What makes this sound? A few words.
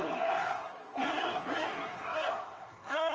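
crowd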